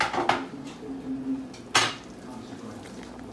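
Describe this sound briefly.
Kitchen clatter of a frying pan and utensils: a few separate knocks and clinks.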